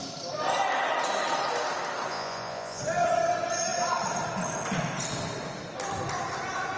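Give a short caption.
A basketball bouncing on a hardwood court during play, with players' and coaches' voices calling out, all echoing in a large sports hall.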